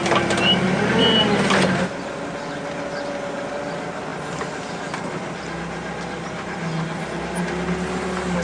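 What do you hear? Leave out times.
Cat propane forklift running and manoeuvring, its backup alarm beeping repeatedly in spells while it reverses.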